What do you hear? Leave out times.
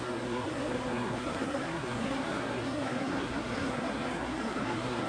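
Heavy diesel machinery running with a steady, even hum, from the crane and truck working the lift.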